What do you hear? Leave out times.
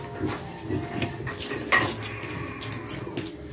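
Mealtime sounds at a table: scattered sharp clicks and knocks of dishes.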